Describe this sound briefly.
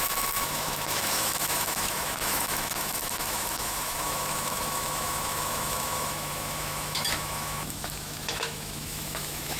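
Hotteok (Korean sweet filled pancakes) sizzling as they fry in oil in a pan, with occasional clicks and scrapes of wooden spatulas flipping and pressing them.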